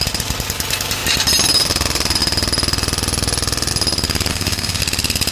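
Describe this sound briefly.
Jackhammer breaking up cracked asphalt.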